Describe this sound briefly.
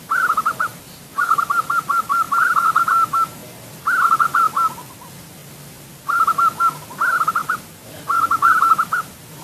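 Female zebra dove (perkutut) calling.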